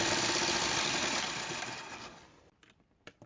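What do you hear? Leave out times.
Belt grinder running, sanding a wooden knife handle scale pressed against the belt.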